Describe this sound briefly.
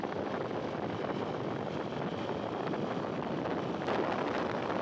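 Steady rush of wind over the microphone mixed with the engine of a small motorcycle being ridden at road speed.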